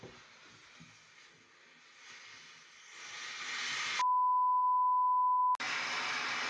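Confetti Lights Phantom fountain firework hissing as it sprays sparks, with a few knocks early on, the hiss building to a loud steady rush from about three seconds in. Midway a loud steady beep tone replaces all other sound for about a second and a half, then the fountain's loud hiss returns.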